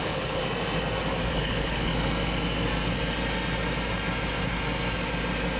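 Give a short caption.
2002 Cadillac Escalade's 6.0-litre Vortec H.O. V8 idling steadily, heard up close in the engine bay.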